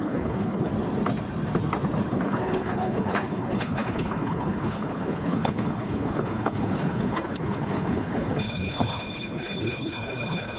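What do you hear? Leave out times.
Volk's Electric Railway car running along its narrow-gauge track: a steady rumble of motor and wheels, with occasional clicks over the rail joints.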